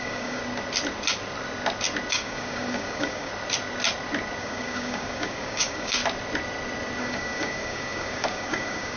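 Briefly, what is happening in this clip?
MakerBot Thing-O-Matic 3D printer running a print: its stepper motors whir with a steady high whine, broken by sharp, irregular clicks and ticks, some in quick pairs, as the print head and platform move.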